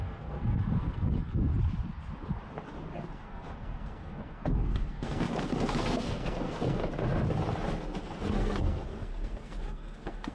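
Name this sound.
plastic packaging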